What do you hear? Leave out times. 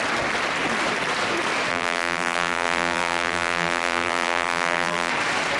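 Large theatre audience applauding steadily, a dense, unbroken clapping that holds at the same loudness throughout.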